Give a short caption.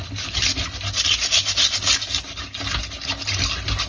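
A tile grout brush scrubbing the shell of a blue swimmer crab in shallow water.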